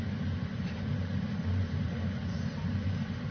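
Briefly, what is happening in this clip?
Steady low rumble of a gas stove at work, with a few light clicks of a metal ladle against an enamelled cast-iron pot.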